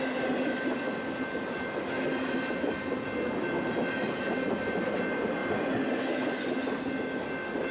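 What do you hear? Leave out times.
Long freight train of autorack and double-stack well cars passing close by, a loud steady rolling rumble with repeated clicking of the wheels.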